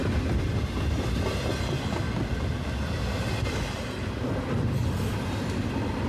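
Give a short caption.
Double-stack intermodal freight cars of a CN freight train rolling past at speed: a steady, loud rumble of steel wheels on rail, with a few brief clanks along the way.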